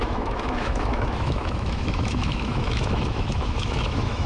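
Wind buffeting the camera microphone over the rumble of a mountain bike rolling fast on dirt singletrack, with scattered sharp ticks and clatter from the tyres and bike.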